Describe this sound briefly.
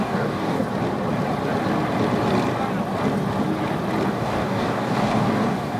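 Scania V8 truck engine running steadily, with people talking over it.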